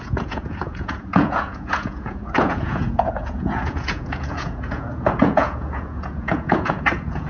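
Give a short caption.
A man's running footsteps on concrete, irregular sharp steps, scuffs and quick stops, with hard panting breaths from the sprint.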